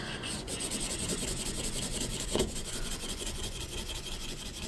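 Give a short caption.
Felt-tip marker scrubbing back and forth on paper as an area is coloured in: a steady scratchy rubbing.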